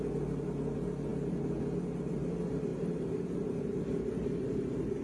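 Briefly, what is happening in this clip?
Ducati Panigale V4's V4 engine running through a Termignoni exhaust, freshly started and idling steadily.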